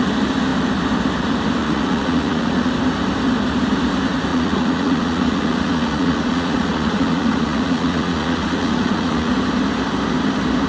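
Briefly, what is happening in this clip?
JCB 220 tracked excavator's diesel engine running steadily while it works its boom and bucket.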